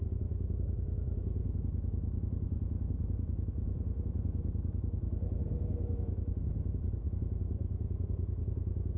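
Polaris RZR side-by-side's engine idling steadily at about 1,300 rpm, heard from inside the cab as an even, rapid low pulsing.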